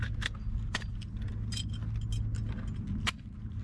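Clicks and small rattles of a holster being handled and fitted at the waistband, with one sharp snap about three seconds in.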